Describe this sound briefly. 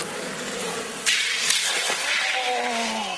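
Longboard wheels rolling and sliding on asphalt as riders drift through a corner, in two passes that build and fade, with shouts over them.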